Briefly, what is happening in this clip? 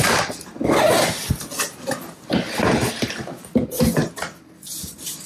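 Packing tape being pulled and torn off a cardboard shipping box, and the cardboard flaps scraping and rustling as the box is opened, in irregular bursts with a few sharp knocks.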